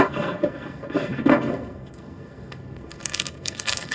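Two sharp knocks, then from about three seconds in a foil Yu-Gi-Oh! booster pack wrapper crinkling and tearing as it is opened.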